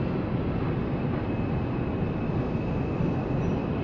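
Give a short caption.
Subway train running along the track, heard from inside the car: a steady rumble of wheels and motors.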